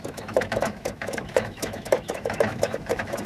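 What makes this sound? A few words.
tapping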